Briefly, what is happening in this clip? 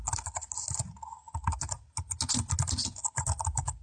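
Computer keyboard typing: a quick, irregular run of keystrokes.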